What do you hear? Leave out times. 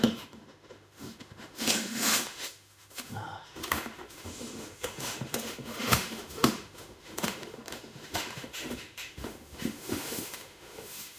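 Cardboard box being pulled open and handled: irregular rustling, taps and clicks, with a few longer scraping swishes.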